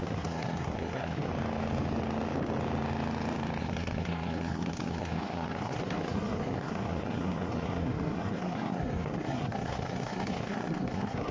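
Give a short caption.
Vehicle engine droning steadily under road and wind noise while driving, heard from inside the moving vehicle; the engine's pitch drifts a little up and down.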